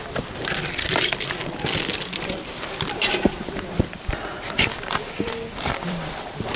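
Hiking boots stepping and scuffing on rock, with rustling of clothing and pack close to the microphone: irregular scrapes and knocks, loudest about a second in.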